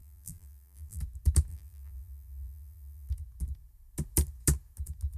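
Typing on a computer keyboard: a few scattered keystrokes, a pause of about a second and a half, then a quick run of keystrokes.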